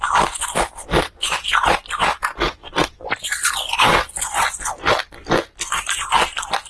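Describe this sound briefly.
Ice being bitten and chewed close to the microphone: a dense, steady stream of sharp crunches and cracks as the ice breaks between the teeth.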